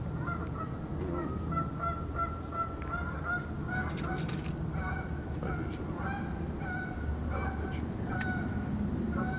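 Geese honking repeatedly, a steady series of short calls. A quick cluster of clicks comes about four seconds in.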